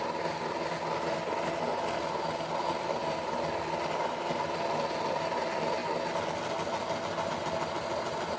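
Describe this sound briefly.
Electric hand mixer running steadily with a motor whine, its twin beaters whipping instant coffee, sugar and hot water in a plastic cup.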